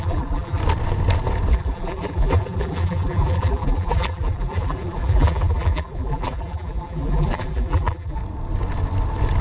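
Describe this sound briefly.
Steady wind rumble on a bicycle-mounted camera's microphone during a fast downhill on a dirt road. Over it, the bike's tyres run on loose dirt and gravel, with frequent short rattling clicks as it goes over bumps.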